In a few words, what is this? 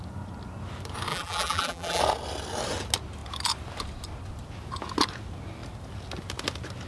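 utility knife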